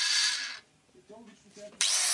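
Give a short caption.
DeWalt DWC410 handheld diamond tile saw's 1300 W motor running free with no cut, a loud steady whine.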